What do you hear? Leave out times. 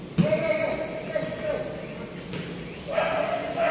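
Basketball players' voices shouting and calling out across a covered court, with occasional sharp thuds of the ball hitting the concrete floor.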